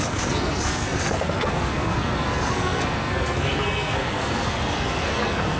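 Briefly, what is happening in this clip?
Steady background noise of distant road traffic, with a few faint knocks.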